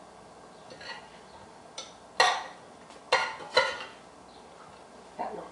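Metal spoon clinking and scraping against a stainless steel pot: a few separate knocks, then a quick run of them near the end.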